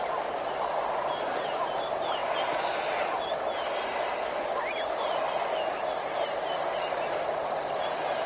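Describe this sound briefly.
Outdoor river-bank ambience: a steady rush of flowing water with scattered short, high chirping calls throughout.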